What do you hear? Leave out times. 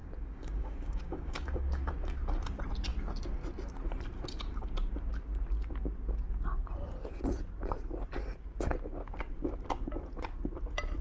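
Close-miked eating: wet chewing, biting and mouth smacks as a mouthful of food is chewed, a quick irregular run of clicks and squelches.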